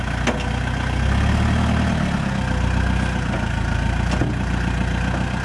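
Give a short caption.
Compact tractor engine running at raised revs while its front loader lifts a bucket.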